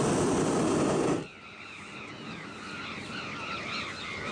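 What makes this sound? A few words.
balloon burner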